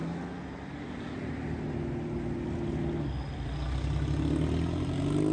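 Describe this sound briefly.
Classic cars driving past one after another, each engine rising in pitch as it accelerates by and fading as the next one comes.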